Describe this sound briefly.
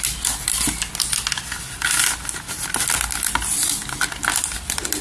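Paper pages and thin translucent sheets of a handmade collage book rustling and crinkling as they are lifted and turned by hand, in many short irregular rustles.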